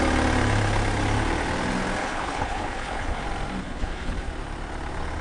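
A van's engine running as it drives away down the street, growing fainter as it goes.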